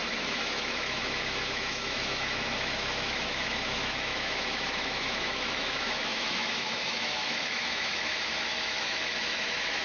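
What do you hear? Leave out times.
Band sawmill running steadily, its blade sawing lengthwise through a large acacia hardwood log.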